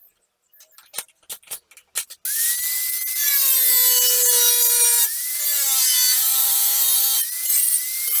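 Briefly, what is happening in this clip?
A few light handling clicks.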